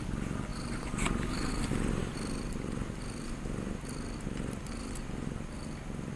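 Mother cat purring faintly as her newborn kittens nurse, a low rumble that swells and fades in a slow, even rhythm, with faint short high ticks repeating through it.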